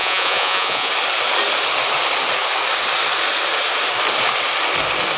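Chopped drumsticks, potatoes and brinjal sizzling in hot oil in a kadhai, a loud, even hiss as their moisture fries off.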